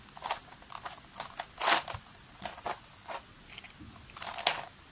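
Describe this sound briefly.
Turning the plastic layers of a 3D-printed Axis Megaminx puzzle by hand.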